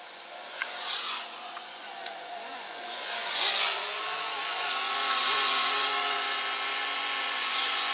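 A motor drones steadily, its pitch dipping briefly now and then. Over it come soft swishes of a paint roller stroking along wooden boards.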